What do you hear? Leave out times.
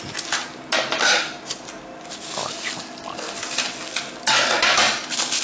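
Taped cardboard parcel being handled: irregular rustling and crinkling of cardboard and packing tape, with scattered sharp knocks and clatters.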